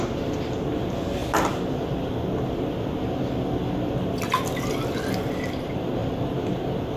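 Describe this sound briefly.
Water poured from a cut-off plastic soda bottle through a funnel into a graduated cylinder, trickling and dripping.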